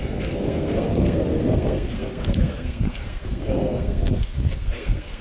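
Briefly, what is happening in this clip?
Low, muffled rumbling noise, with indistinct voices.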